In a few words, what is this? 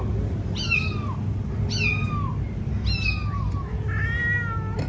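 kitten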